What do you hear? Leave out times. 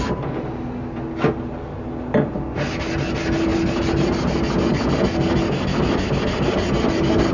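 Steel on a wet 1000-grit Japanese waterstone: a kanna plane blade is ground back and forth across the stone on its main bevel, taking off the old double bevel. The rubbing comes in three long runs of steady strokes, broken by two short pauses with a few sharp clicks as the blade or a block is set down.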